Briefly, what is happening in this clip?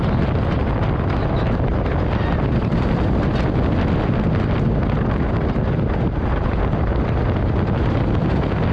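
CCI wooden roller coaster train running at speed over wooden track, a steady loud rumble with rattling clatter from the wheels and structure, and wind buffeting the microphone.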